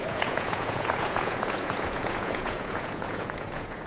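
Church congregation applauding, many hands clapping at once, thinning out toward the end.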